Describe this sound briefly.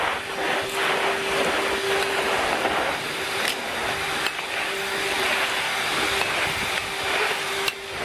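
Numatic Henry Wash vacuum cleaner running steadily, a constant motor whine over a rushing hiss of air. Its brush floor tool knocks and scrapes now and then on concrete paving.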